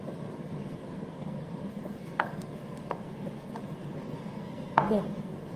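A few light clicks of chopsticks against a ceramic bowl holding floured chicken drumsticks, with a louder knock near the end, over a steady low background hum.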